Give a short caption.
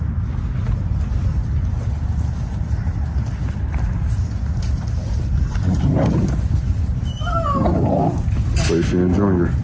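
XL American Bully dogs and puppies play-wrestling.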